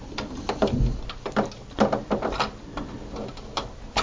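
Hard plastic parts of a large transforming robot figure clicking and knocking as hands handle and fit its panels and tabs, with scattered clicks and a small cluster of knocks about a second in.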